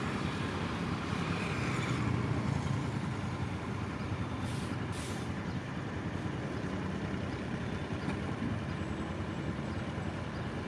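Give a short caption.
Motor scooter running while being ridden, its engine and road noise heard from the seat.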